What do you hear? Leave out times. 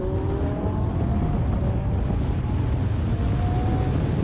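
Lamborghini Huracán's V10 engine accelerating through the gears.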